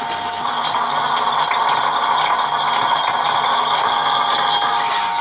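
South Bend 14½-inch lathe running with a steady gear whine while a tool turns the outside edge of a mild steel plate. From about half a second in until shortly before the end, a rough cutting hiss rises over the whine.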